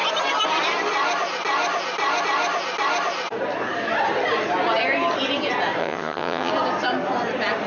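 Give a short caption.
Indistinct chatter of many overlapping voices in a busy room, with no one voice standing out.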